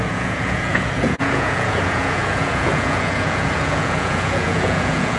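An engine idling steadily, cutting out for an instant about a second in.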